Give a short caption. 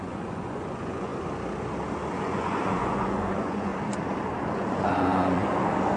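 Street traffic.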